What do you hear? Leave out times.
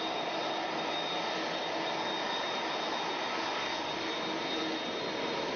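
Airbus A300 twin-jet taxiing, its turbofan engines running at taxi power with a steady roar and a high, thin whine.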